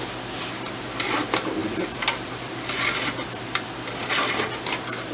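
Film-advance winding key of a 1926 Zeiss Ikon Box Tengor 54/2 box camera turned by hand in several short goes, giving faint, irregular bursts of dry clicking and rasping as the film is wound on to the next frame.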